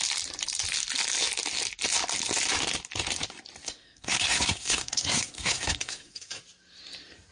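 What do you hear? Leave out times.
A 1994 Topps baseball card pack's foil-lined wrapper being torn open and pulled off the cards by hand, crinkling and crackling in an irregular run of sharp rustles.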